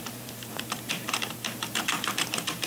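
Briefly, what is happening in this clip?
Keystrokes on a new Genius keyboard, typing a password: a few separate key presses.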